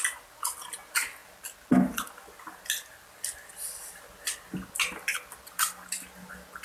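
Close-up chewing and crunching of crispy KFC fried chicken, a run of short crackly crunches. A single dull thump about two seconds in is the loudest sound.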